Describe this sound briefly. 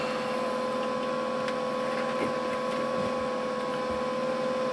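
Steady machine hum with a constant mid-pitched whine, and a few faint clicks and taps.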